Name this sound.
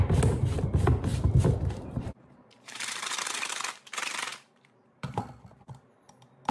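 blender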